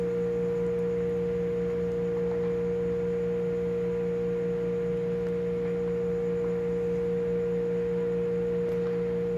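Steady, unchanging pitched hum: one clear pure tone with a lower hum beneath it.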